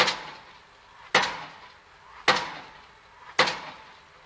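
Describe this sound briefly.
Pile driving.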